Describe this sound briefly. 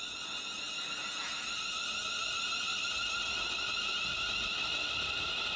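Class 350 Desiro electric multiple unit pulling away: its traction equipment gives the typical Desiro whine, several steady high tones at once, that grows louder as the train gathers speed and passes.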